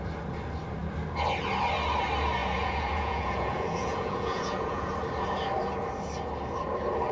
Cetatuia Park, Klausenburg, Rumänien - Cluj, Fortress Hill project, water fountain sculptures
At the temporary sound park exhibition with installation works of students as part of the Fortress Hill project. Here the close up recorded sound of the water fountain sculpture realized by Raul Tripon and Cipi Muntean in the first tube of the sculpture.
Soundmap Fortress Hill//: Cetatuia - topographic field recordings, sound art installations and social ambiences
Cluj-Napoca, Romania